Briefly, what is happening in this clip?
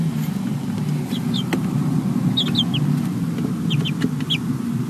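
Young, half-feathered chickens giving short, high peeps and chirps, with sharp taps and scratches right at the microphone as they peck and push against it.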